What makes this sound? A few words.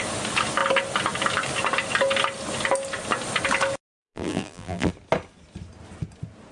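deep-frying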